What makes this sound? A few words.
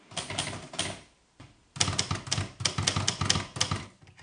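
typing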